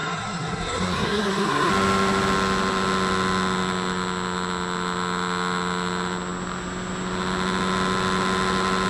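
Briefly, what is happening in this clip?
FX-79 flying wing's electric pusher motor and propeller whining steadily.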